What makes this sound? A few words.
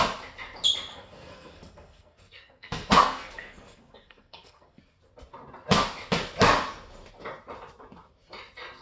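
heavy bag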